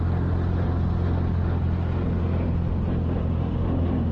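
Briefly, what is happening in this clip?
Vintage farm tractor engine running steadily while the tractor drives down the road, heard close up from the tractor itself.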